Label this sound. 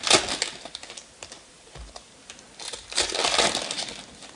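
card wrapper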